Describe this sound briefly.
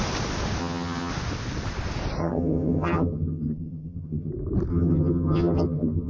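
Breaking surf rushing around a sea kayak, with wind buffeting the microphone.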